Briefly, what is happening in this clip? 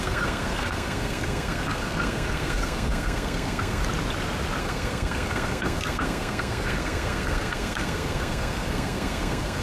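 Canoe paddling, muffled by a waterproof camera housing: faint water noise with a few sharp knocks.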